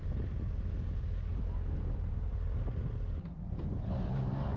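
Motorcycle engine running at low speed, with wind rumbling on the helmet-mounted microphone; in the last second or so the engine holds a steady low hum.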